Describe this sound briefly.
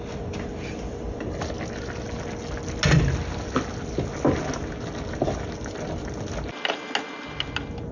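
Stir-fry sauce bubbling at a simmer in a covered skillet.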